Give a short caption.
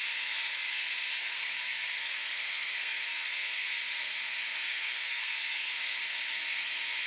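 MODERN corded electric drill, clamped on its side as a bench drill, running steadily at full speed while holes are bored through a thin wooden strip.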